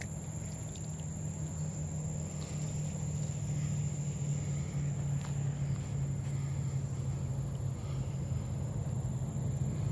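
Steady low rumble of distant freeway traffic, growing gradually louder.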